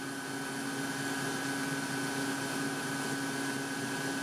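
Spindle of a Sharnoa HPM30 vertical machining center running steadily at about 2,000 rpm, a constant hum with a higher whine over it, on a machine still cold from sitting idle.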